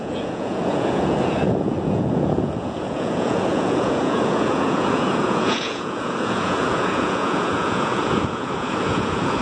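Ocean surf washing up the beach in a steady rush, with wind on the microphone. A brief high-pitched voice sounds right at the start.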